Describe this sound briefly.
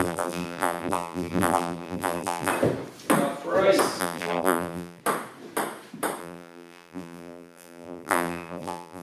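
Table tennis rallies: the plastic ball clicking back and forth off rubber bats and the Cornilleau table in quick runs, with short pauses between points.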